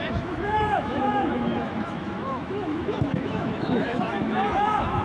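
Several voices calling and shouting at once, players and onlookers at a rugby ruck, overlapping throughout, with two short thumps about three seconds in.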